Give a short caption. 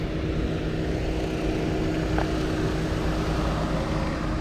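Steady hum of an engine running, over a low rumble.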